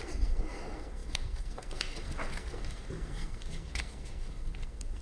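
Small plastic clicks and rubbing from a Transformers Wreck-Gar action figure being handled and its parts moved, with some paper rustling. The clicks are short and irregular, scattered throughout.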